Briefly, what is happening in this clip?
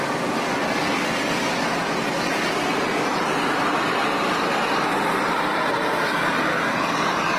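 Pressure washer running: a steady, unbroken rush of noise.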